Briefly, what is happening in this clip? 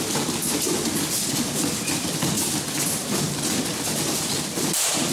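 Many children running barefoot on judo tatami: a steady stream of soft footfalls on the mats.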